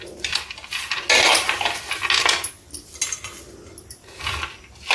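Steel kitchenware clinking and rattling in a string of short clatters while a steel mixer-grinder jar is loaded with chutney ingredients. The loudest clatter comes about a second in.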